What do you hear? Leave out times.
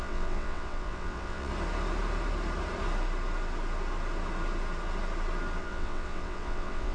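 Steady drone of a double-decker bus's engine and road noise heard from inside on the upper deck, with a strong low rumble and a faint steady high whine.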